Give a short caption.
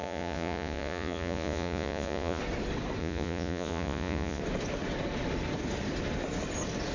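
Passenger coaches of an excursion train rolling past close by: a steady rumble with the clickety-clack of wheels over rail joints.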